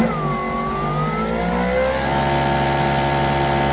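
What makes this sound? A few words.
pressure washer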